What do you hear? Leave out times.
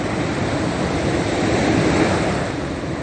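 Sea waves breaking and washing up the beach.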